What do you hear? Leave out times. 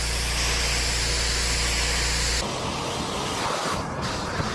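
Pressure washer spraying stone patio slabs: the steady hiss of the water jet over the machine's low hum.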